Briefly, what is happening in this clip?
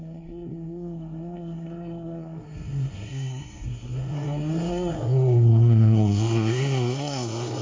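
Off-road rally car's engine at speed on sand.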